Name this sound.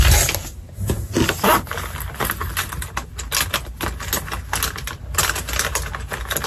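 plastic sheet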